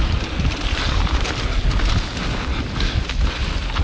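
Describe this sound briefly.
Wind buffeting a GoPro's microphone as an electric mountain bike is ridden fast along a woodland dirt trail, with tyre and trail noise from the bike underneath.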